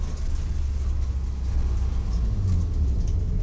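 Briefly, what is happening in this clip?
BMW M3 race car engine heard from inside the stripped cabin, running loud at low speed with a deep low rumble.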